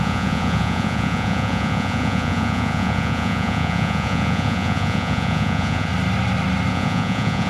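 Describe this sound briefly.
John Deere 7580 self-propelled forage harvester running steadily under load while chopping corn and blowing it into a silage truck alongside: a constant engine drone over a rushing noise, with the truck's engine mixed in.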